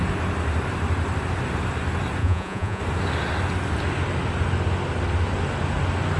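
Steady low mechanical hum with a faint even hiss over it: outdoor background noise, with no distinct event.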